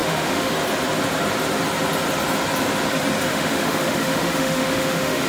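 Aquarium equipment running: the steady hiss of an air pump and air stone bubbling in the tank water, over a constant hum.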